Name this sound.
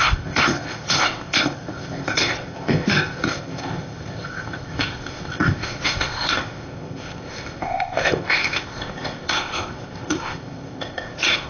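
cutlery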